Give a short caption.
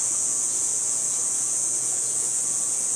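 A steady, shrill insect drone.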